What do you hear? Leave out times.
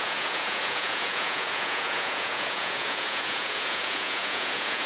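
Waterfall plunging in twin streams over a rock ledge into a pool.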